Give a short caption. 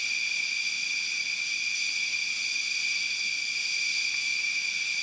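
Dassault Rafale's twin Snecma M88 jet engines running at low taxi power: a steady, high-pitched whine with overtones that holds unchanged throughout.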